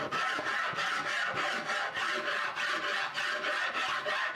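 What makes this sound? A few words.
wood rasp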